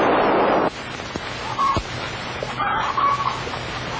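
A loud rush of noise from a big firecracker going off, cut off abruptly about half a second in. Then chickens clucking now and then in a barnyard.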